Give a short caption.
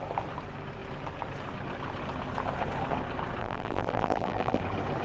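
Small flatbed truck's engine running as the truck drives off.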